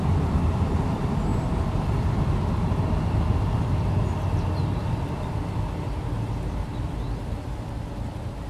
Walking Festival of Sound
13 October 2019
Under metro bridge, rain, tweeting brids, LNER train
England, United Kingdom, 13 October 2019